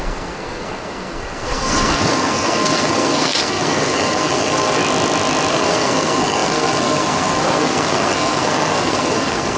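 Steady background noise with a faint steady tone, after a low rumble that stops about two seconds in.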